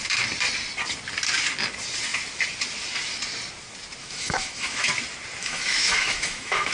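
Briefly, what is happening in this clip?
Intermittent metallic clinks, clicks and rattles of tools and hardware being handled, with soft rustling between them.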